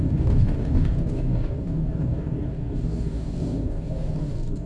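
A van's engine and road noise heard from inside the cab while driving: a steady low hum with a few light knocks.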